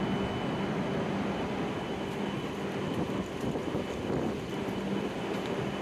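Platform ambience beside a stationary W7-series Shinkansen train with its doors open: a steady low hum under an even wash of noise.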